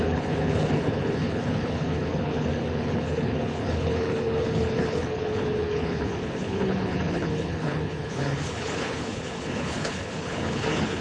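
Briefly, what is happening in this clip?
MAZ 105.065 articulated city bus riding along, heard from inside: the diesel engine and drivetrain running, their pitch slowly rising and falling as the bus speeds up and slows, over road noise and body rattle. A few sharp knocks.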